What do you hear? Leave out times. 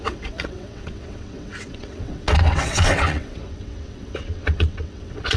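Scattered light clicks, taps and rustling of wires and plastic parts being handled and pressed into place in a cordless hedge trimmer's housing.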